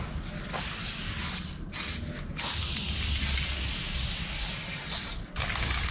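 Aerosol spray paint can spraying in several long hissing bursts, with short breaks between them as the nozzle is released and pressed again.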